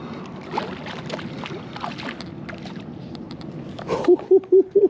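Water splashing and sloshing as a hooked sheepshead is reeled up to the surface. About four seconds in comes a quick run of about six loud, evenly spaced pitched pulses.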